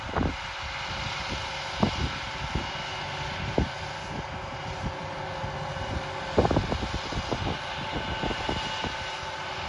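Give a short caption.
John Deere 8R 410 tractor's 9-litre six-cylinder diesel running steadily under load while pulling a DB60 planter, a continuous machinery hum. Irregular low thumps, like wind buffeting the microphone, come and go throughout.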